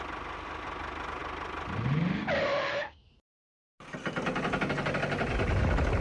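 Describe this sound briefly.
Tractor engine running steadily.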